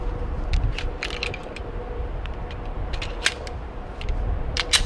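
Clicks and metallic clacks of a Glock 19 pistol being worked by hand to clear a jam, a type 3 malfunction (double feed): a run of light clicks, then two sharper clacks about three and a half and five seconds in.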